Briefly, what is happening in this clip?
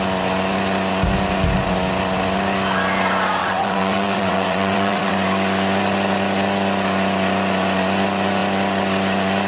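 Alpina two-stroke petrol chainsaw, just started, running steadily at a constant high engine speed with an even, unchanging pitch.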